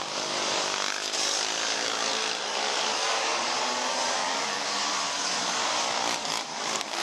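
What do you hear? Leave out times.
A pack of racing ATV engines running at high revs as the quads lap a dirt oval, several pitches overlapping and rising and falling as riders back off into the turns and accelerate out.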